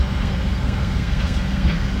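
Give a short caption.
Heavy diesel machinery, an excavator and a bulldozer, running steadily with a low drone, with a few sharp clanks of rock and steel.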